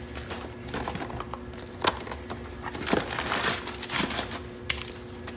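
Crumpled kraft packing paper crinkling and rustling as it is pulled out of a cardboard shipping box, with irregular taps and clicks as small cardboard product boxes are handled.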